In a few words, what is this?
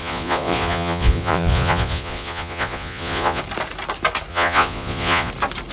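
hot oil sizzle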